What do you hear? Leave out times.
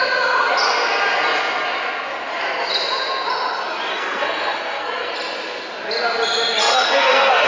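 Sounds of a basketball game in a large, echoing gym: players and spectators calling out, a ball bouncing on the hardwood court, and short high squeaks of sneakers.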